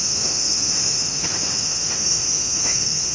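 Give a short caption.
Cicadas buzzing in a steady, high, unbroken drone.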